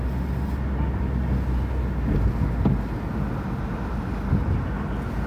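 Steady low rumble of a car, heard from inside its cabin, with its engine running.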